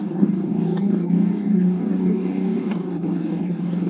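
A steady low mechanical hum, engine-like, with a couple of faint clicks: one about half a second in, another about three seconds in.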